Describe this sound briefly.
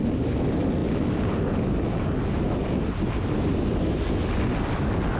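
Steady, loud rushing rumble of wind on the microphone of a handlebar-mounted camera while a fat-tyre electric bike is ridden over snow.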